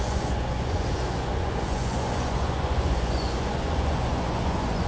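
German shepherd detection dog sniffing at wooden boxes during a drug-scent search, with two spells of rapid sniffing, one at the start and one about two seconds in, over a steady low outdoor rumble.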